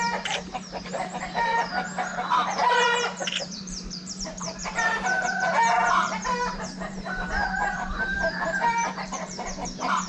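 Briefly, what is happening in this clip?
Chickens clucking and crowing in many short calls, again and again, over a steady low hum.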